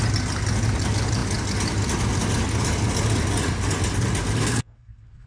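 A car engine running at idle, a loud, low rumble that cuts off suddenly near the end.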